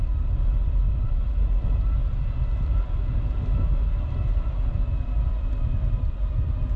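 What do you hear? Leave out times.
Wind rumbling on the microphone of a camera riding on a moving bicycle.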